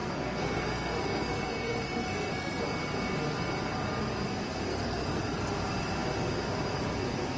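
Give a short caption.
1999 IBARMIA ZV 50/3000 vertical machining center milling metal under flood coolant: a steady spindle-and-cutting noise mixed with coolant spray, with thin steady high whines on top.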